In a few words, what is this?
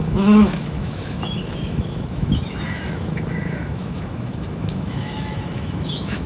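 sheep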